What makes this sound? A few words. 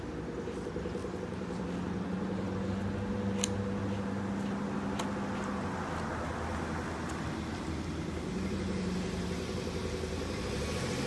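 car engine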